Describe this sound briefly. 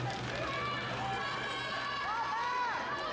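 Crowd of fans shouting and calling out all at once.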